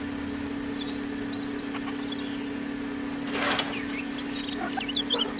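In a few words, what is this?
handling noise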